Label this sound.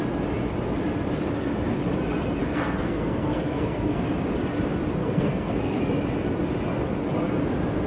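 ambient rumble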